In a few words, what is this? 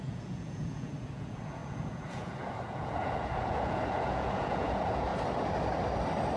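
vehicle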